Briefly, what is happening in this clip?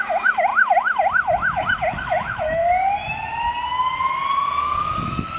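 Fire engine's siren sounding as the truck drives past: a fast warbling yelp.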